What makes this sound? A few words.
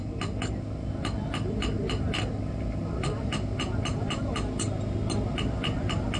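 hammer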